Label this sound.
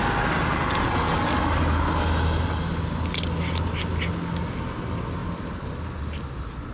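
car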